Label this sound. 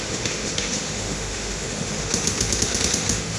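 paintball marker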